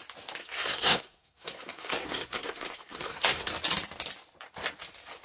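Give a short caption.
Gift wrapping crinkling and rustling as a package is opened by hand, in irregular bursts with short pauses.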